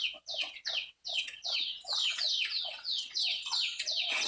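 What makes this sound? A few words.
bird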